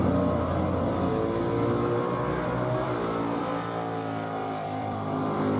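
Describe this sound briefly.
Classic Ford Mustang fastback drag car launching and accelerating hard down the strip. Its engine note climbs in pitch and drops back at each upshift as the car pulls away past the camera.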